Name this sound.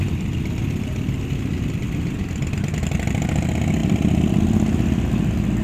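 motorcycle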